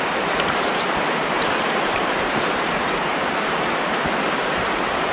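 Steady rushing of river water flowing past the bank.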